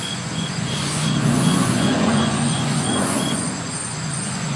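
Outdoor ambience of insects chirping in a steady pulsing rhythm, over a low hum that swells through the middle and fades.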